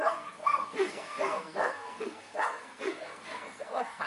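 A dog whining and yipping in short, pitched cries that rise and fall, two or three a second.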